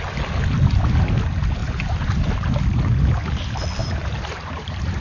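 Wind buffeting the microphone: an uneven low rumble with a fainter hiss above it.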